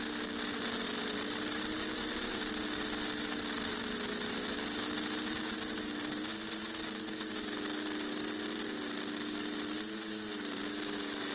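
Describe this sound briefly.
Quadcopter electric motors and propellers running in flight, heard close up from a camera mounted on the frame: a steady hum of several tones that waver up and down as the throttle changes, with a thin high whine over a rush of propeller wash and wind.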